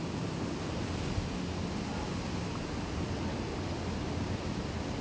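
Steady industrial roar of a blast furnace works: a constant rumbling noise with no distinct events.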